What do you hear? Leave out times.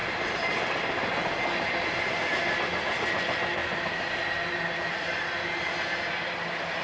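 Freight train of tank cars rolling past.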